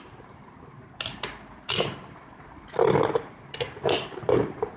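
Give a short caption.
Two metal Beyblade spinning tops clashing in a cardboard stadium.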